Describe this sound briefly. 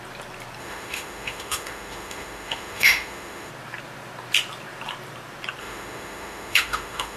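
Bubble gum being chewed: irregular soft clicks with three sharper snaps.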